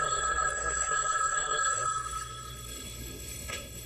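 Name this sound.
telephone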